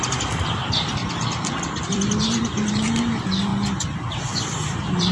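Low cooing of a dove: three coos in a row about two seconds in and one more near the end, with short high bird chirps over a steady background hiss.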